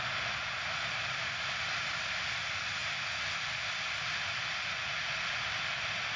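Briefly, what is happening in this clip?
Four Ivchenko-Progress D-18T turbofans of an Antonov An-124-100 running steadily as the freighter taxis slowly: an even rushing jet noise with several high whining tones, no change in power.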